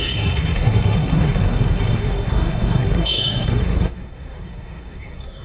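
Low wind and engine rumble of a scooter riding through street traffic, with two short horn toots, one just after the start and one around three seconds in. The rumble drops off suddenly about four seconds in.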